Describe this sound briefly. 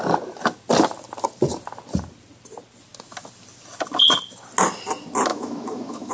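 Hard plastic toy garbage truck and cardboard box being handled: scattered clicks and knocks as the front-loader forks work the box.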